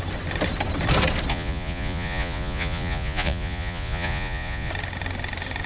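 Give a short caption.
Land Rover engine running at a slow crawl, a steady low drone.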